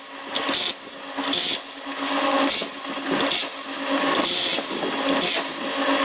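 Cordless impact wrench run in short bursts, spinning the lug nuts off a trailer wheel, with a rasping, rattling sound. About seven brief bursts come a half-second to a second apart.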